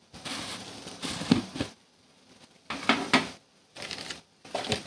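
Cooking noise from a wok of broth heating toward the boil: a hiss with light crackle and a few sharp clinks of utensils, dropping out in two short near-silent gaps.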